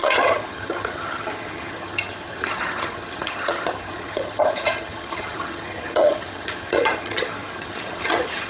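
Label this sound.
glass holder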